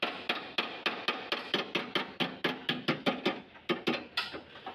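Hammer blows on a car's bent sheet-metal front panel beside the radiator, struck in quick succession about three to four times a second, each with a short metallic ring. The panel is being beaten straight back into its original shape. The blows grow fainter near the end.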